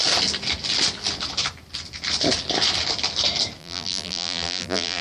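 Soft plush fabric rustling as it is handled and folded close to the microphone, coming in several swells of hiss.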